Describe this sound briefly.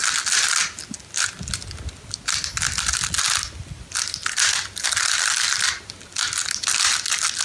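Plastic layers of a 3x3 Rubik's cube clicking and clattering as they are turned by hand in quick bursts of moves.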